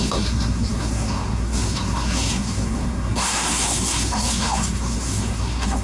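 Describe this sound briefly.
Close-up chewing and mouth noises of a person eating a leftover Subway sandwich: irregular wet smacking and squishing with occasional crunches, over a faint steady low hum.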